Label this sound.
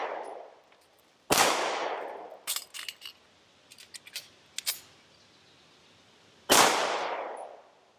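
pistol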